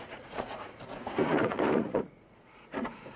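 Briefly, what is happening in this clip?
Rustling, scraping and wooden knocks from someone moving about on straw under a wooden wagon. They come in several bursts.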